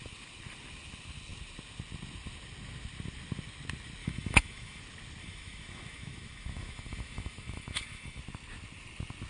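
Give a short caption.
Creek water splashing over sandstone from small waterfalls and cascades, a steady rush. Sharp knocks cut through it.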